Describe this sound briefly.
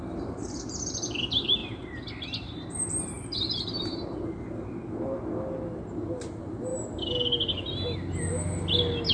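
Small birds singing.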